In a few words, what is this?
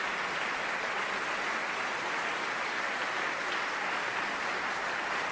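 applause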